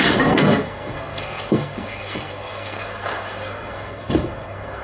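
Wooden pieces clattering and knocking together as they are rummaged through in a box, the rattling dying away within the first second, then two single wooden knocks as a piece is handled.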